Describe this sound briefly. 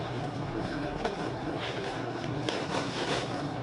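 Brown paper bag being handled and crinkled: irregular crackling rustles, some louder than others, throughout.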